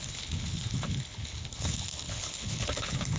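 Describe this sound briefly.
Food sizzling in a pan over a campfire, a steady hiss with scattered sharp pops and crackles.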